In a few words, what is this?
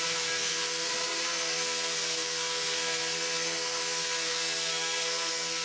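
model engine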